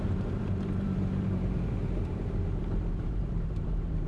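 Car engine running and tyre noise while driving, heard from inside the cabin: a steady low hum.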